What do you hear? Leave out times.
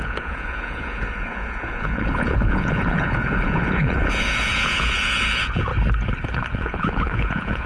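A scuba diver breathing through a regulator underwater.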